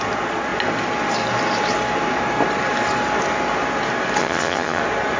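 Soft, wet squishing of fingers rubbing salt and pepper into the scored skin of a whole sea bass, with a couple of light clicks, over a steady background hiss.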